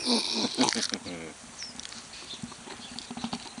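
A dog sniffing and snuffling right at the microphone in the first second and a half, with a short falling vocal sound, then soft rustling.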